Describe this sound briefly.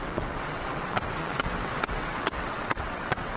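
Flat stones knocking and clacking against each other as they are set and shifted into a dry stone wall.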